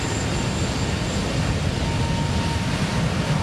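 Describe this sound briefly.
Airbus A380's four Rolls-Royce Trent 900 turbofan engines running: a steady jet noise.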